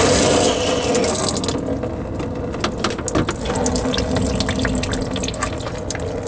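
Water gushing and splashing from an RV's hot and cold low-point drain valves as they are opened to drain the plumbing lines. It starts suddenly and is strongest for the first second or so, then settles into a steady pour.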